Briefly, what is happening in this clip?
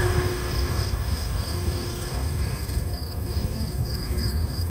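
Radio-controlled P-38 Lightning model airplane making low passes.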